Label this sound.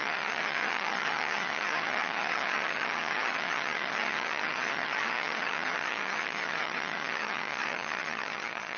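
crowd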